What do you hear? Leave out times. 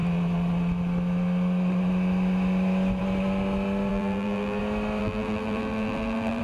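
Yamaha R6 inline-four engine running steadily at highway speed.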